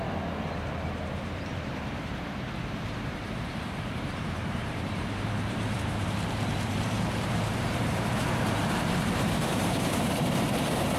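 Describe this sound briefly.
Heritage train led by the R class Hudson steam locomotive R707 approaching.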